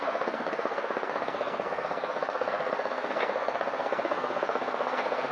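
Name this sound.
boat engine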